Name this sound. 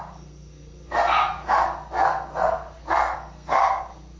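dog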